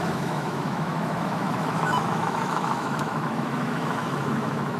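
Steady background noise inside a car cabin, with one faint click about three seconds in.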